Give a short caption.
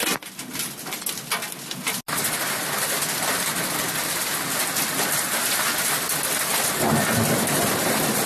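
Graupel and small hail pelting down in a dense patter of sharp clicks.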